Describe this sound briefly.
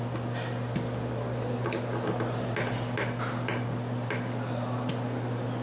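Small screwdriver turning the screws that fasten an EK full-cover water block to a graphics card: scattered light metallic clicks and ticks, irregularly spaced, over a steady low hum.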